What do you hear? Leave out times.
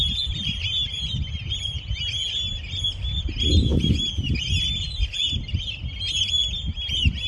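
A dense, continuous chorus of many small birds chirping rapidly and high-pitched, over a low, gusty rumble.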